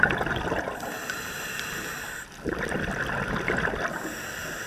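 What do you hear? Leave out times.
Scuba regulator breathing underwater.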